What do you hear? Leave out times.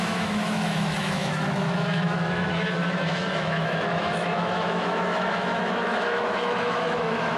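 Several mini stock race cars lapping a short oval at once, their engines running loud and steady, with overlapping tones rising and falling in pitch as the cars speed up and slow down around the track.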